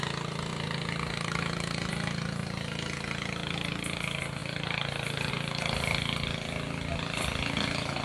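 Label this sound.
engine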